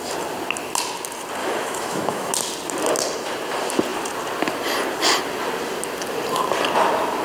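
Scattered small clicks, light knocks and cloth rustling as a priest handles the host and the metal communion vessels on the altar, picked up close by his clip-on microphone. The sharpest clicks fall in the first half.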